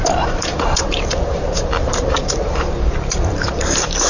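Metal spoons scraping and clinking on metal plates of fried rice, mixed with fast chewing and mouth sounds, as a run of short irregular clicks.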